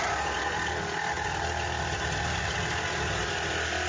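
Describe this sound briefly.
Electric power tools cutting the rusted body sheet metal of a 1967 Chevrolet Impala.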